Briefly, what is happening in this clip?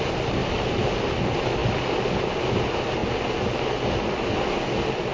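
Heavy wind-driven rain beating on a moving car's roof and windshield, heard from a dashcam inside the car, with gusting wind and a low steady hum of the car underneath.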